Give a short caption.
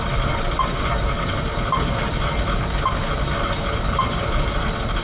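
Monark cycle ergometer being pedalled at zero resistance.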